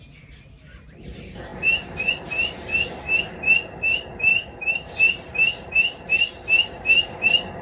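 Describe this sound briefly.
Guineafowl-style call.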